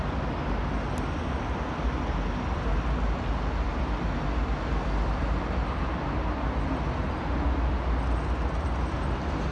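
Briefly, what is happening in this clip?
Distant city road traffic: a steady, unbroken wash of noise with a deep low rumble, heard from high above the streets.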